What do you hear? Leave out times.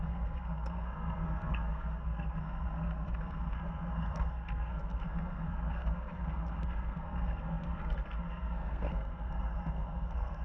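Mountain bike rolling fast down a dirt-and-gravel singletrack: steady wind rumble on the action camera's microphone over the crunch of tyres on loose gravel, with scattered short rattles and clicks from the bike on bumps.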